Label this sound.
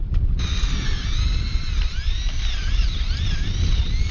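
drill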